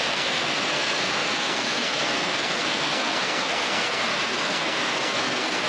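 Waterfall and the rocky creek cascading below it: a steady, loud rush of falling and tumbling water.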